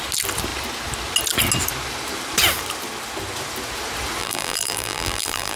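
Metal chopsticks clinking against a small glass bowl of dipping sauce as a siomai dumpling is dipped and turned in it: a few scattered sharp clicks, the loudest about two and a half seconds in.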